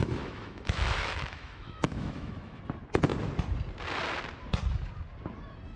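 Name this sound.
fireworks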